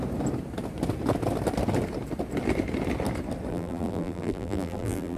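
Street traffic going past, with footsteps and rubbing and knocking from a camera carried by hand while walking.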